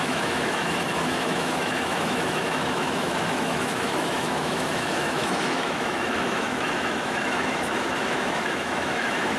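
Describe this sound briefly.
Monarch 32 NN engine lathe running under power: a steady mechanical noise from its 30-horsepower main motor and geared headstock.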